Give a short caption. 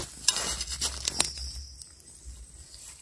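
Close rustling and crackling of dry leaves, grass and soil, with sharp snaps, as wild mushrooms are picked from the forest floor by hand.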